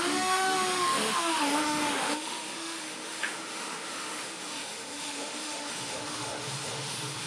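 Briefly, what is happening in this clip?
Six-inch dual-action orbital sander with an interface pad, starting up and sanding the paint on a motorcycle gas tank. It comes in loud with a whine whose pitch dips and wavers.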